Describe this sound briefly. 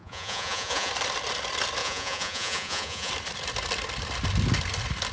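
JJRC Q69 six-wheel RC crawler's small electric drive motors whirring as it climbs over loose rock, stones crunching and rattling under its tyres. The throttle goes on and off in about six short bursts.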